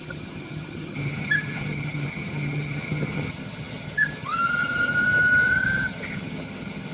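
Night insects chirping in a rapid, even, high-pitched pulse. A little past the middle comes one clean whistle that rises and then holds for about a second and a half, and a few short chirps are scattered through.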